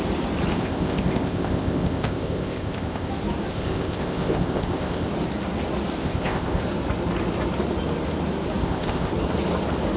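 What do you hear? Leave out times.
A steady torrent of carrots pouring off the carrot harvester's elevator and clattering into a steel tipper bin, a dense rain-like rattle, over the steady hum of the harvester's machinery running.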